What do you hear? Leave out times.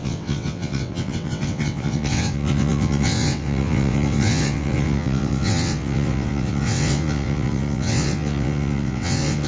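Honda GX620 20 hp V-twin engine running, exhausting through a short steel-tube muffler.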